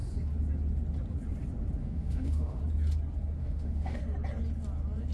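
Steady low rumble of a moving train heard from inside the passenger carriage, with other passengers' voices faint in the background.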